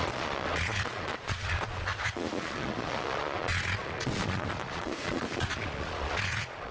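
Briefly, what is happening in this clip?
Professional fireworks display: a dense, irregular run of bangs and cracks from aerial shells and cakes bursting overhead.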